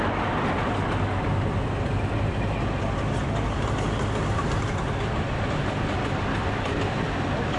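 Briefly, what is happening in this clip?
Miniature park train running along its track, heard from aboard a riding car: a steady low drone with wheel and rail noise.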